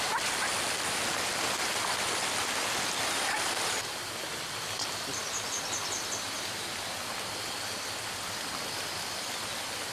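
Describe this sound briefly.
Wet forest ambience.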